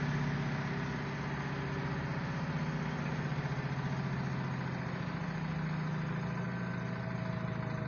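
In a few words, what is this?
washing machine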